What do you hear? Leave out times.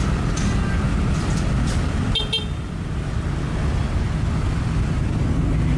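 Road traffic heard from a moving motorcycle taxi: a steady low engine and road rumble.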